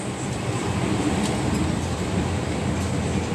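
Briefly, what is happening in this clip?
Inside a Hong Kong MTR Metro-Cammell M-Train running at speed from the tunnel into a station: a steady loud rumble of wheels on rail and running gear.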